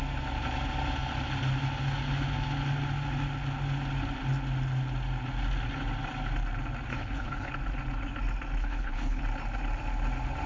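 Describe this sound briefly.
A Polaris RZR side-by-side's engine running steadily at road speed.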